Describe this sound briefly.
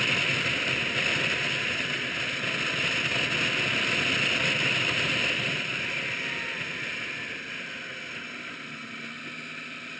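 Onboard sound of a touring motorcycle being ridden: steady wind rush over the microphone with the engine running underneath.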